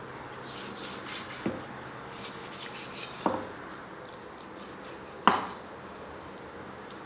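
A heavy kitchen knife chopping down through a raw joint of meat onto a wooden cutting board: three sharp chops about two seconds apart, the last the loudest.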